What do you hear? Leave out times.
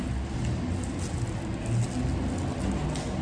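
Knife cutting on a chopping board, heard as dull low bumps and rumble through the table, with a few light clicks.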